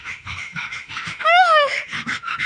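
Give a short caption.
Dog panting in quick, rhythmic breaths.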